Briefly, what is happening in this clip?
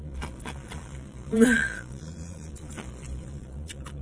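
Steady low rumble inside a car, with a few faint soft clicks.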